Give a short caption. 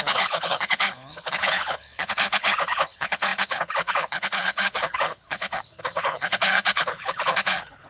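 A flock of white domestic ducks quacking loudly, many calls overlapping in a dense, continuous chorus.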